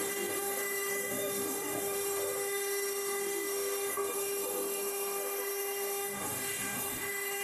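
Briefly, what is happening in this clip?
CNC router spindle running at a steady whine while its engraving bit mills a water-cooled stone slab, with a constant grinding hiss under the tone.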